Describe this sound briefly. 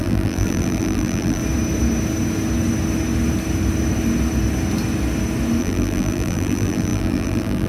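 Steady drone of drilling rig machinery running on the rig floor: a constant hum at one pitch.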